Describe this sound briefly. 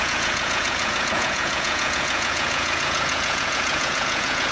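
Peugeot 307's 1.4-litre KFU (ET3J4) four-cylinder petrol engine idling steadily, heard up close in the open engine bay.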